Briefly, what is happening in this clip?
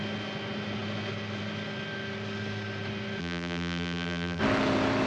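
Helicopter engine and rotor noise with a steady whine.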